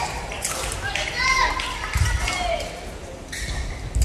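Badminton rally in a large hall: rackets strike the shuttlecock several times with sharp cracks, while court shoes squeak on the floor in short arching squeals over the thud of footfalls.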